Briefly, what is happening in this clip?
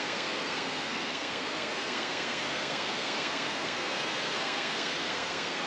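Steady wash of sea surf breaking and running over a rocky, pebbly shore.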